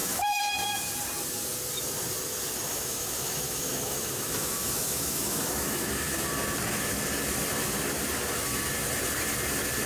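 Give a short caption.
Class 52 two-cylinder 2-10-0 steam locomotive starting away from a stand, heard from the cab.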